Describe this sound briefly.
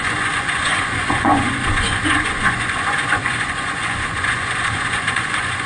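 Steady wind noise outdoors, with the aircraft's engine not running.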